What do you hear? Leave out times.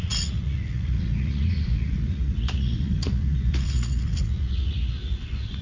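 A few sharp metallic clinks from a hand tool worked against the driveway edge while landscape fabric is laid, over a steady low rumble; birds chirp faintly.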